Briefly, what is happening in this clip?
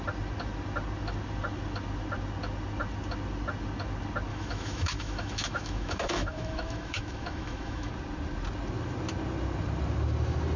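Garbage truck engine running hard to drive its hydraulic loader crane as it lifts an underground refuse container.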